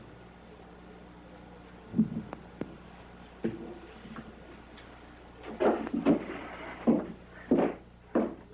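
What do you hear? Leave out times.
A series of sharp knocks and clicks.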